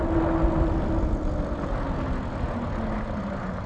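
Vanpowers Manidae fat-tire electric bike ridden on asphalt at about 17 mph: a steady rushing of tyres and air, with a hum that slowly drops in pitch.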